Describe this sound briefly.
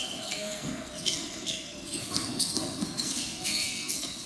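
Live basketball game in a large gym: a basketball bouncing on the hardwood floor amid the shuffle of play, with players' and coaches' voices calling out, echoing in the hall.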